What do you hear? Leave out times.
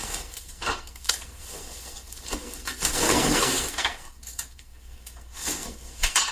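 A folding steel welding table being worked out of its cardboard box: cardboard scraping and rustling, with clinks and knocks from the steel parts.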